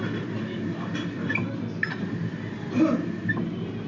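Restaurant background: a steady low hum of the room with a few light, short clinks of tableware.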